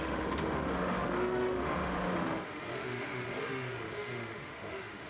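Naturally aspirated diesel engine of a Mercedes-Benz 250 GD Wolf running under load, its pitch rising and falling, as it tows a stuck Lada Niva in its extra-low gear. The sound changes abruptly a little under two and a half seconds in.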